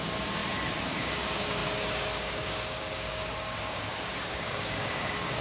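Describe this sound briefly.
Mark VII SoftWash XT rollover car wash gantry running its spinning brushes along a car: a steady rush of spraying water and brush noise over a constant motor hum. On this pass the brushes are not making contact with the car.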